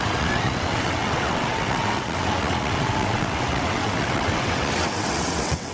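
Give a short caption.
Water pouring steadily over a low concrete weir and rushing among the rocks below.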